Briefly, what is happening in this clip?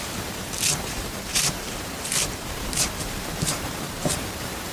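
Kitchen knife chopping celery on a thick round wooden chopping board.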